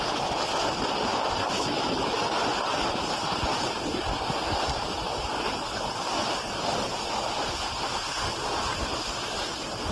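Skis sliding over packed snow while being towed up a surface-lift track, a steady scraping hiss, with wind rumbling on the microphone.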